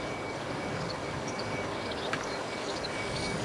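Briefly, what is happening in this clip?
Victorian Railways K class 2-8-0 steam locomotive K183, running light engine in the distance.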